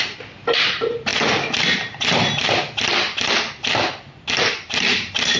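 Suppressed E&C EC-633 airsoft rifle firing semi-auto, a steady string of single sharp shots at about two a second.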